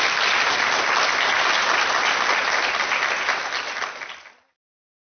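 Audience applauding: many hands clapping in a dense, even patter that fades away near the end.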